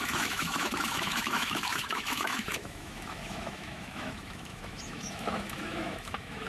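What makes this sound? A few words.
pouring water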